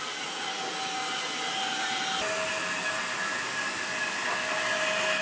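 Small electric motor of a homemade cardboard toy train running: a steady whirring whine over a hiss, which drops a little in pitch about two and a half seconds in and slowly grows louder.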